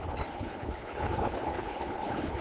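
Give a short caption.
Water of an overflowing dam rushing over the weir and its spillway steps.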